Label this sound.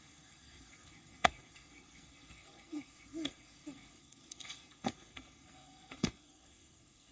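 hand tool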